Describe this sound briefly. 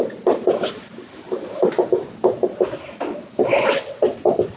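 Dry-erase marker writing on a whiteboard.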